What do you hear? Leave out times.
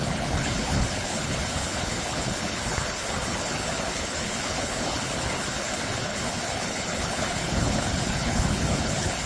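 Small, low waterfall pouring over rock ledges into a shallow stream: a steady rush and splash of falling water.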